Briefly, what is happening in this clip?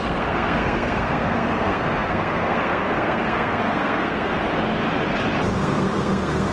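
Road traffic: vehicles passing, a steady mix of engine hum and road noise that changes abruptly several times.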